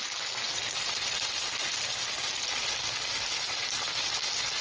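Chicken and red kidney beans sizzling in oil and masala in a stainless steel frying pan: a steady crackling hiss with one sharper pop about one and a half seconds in.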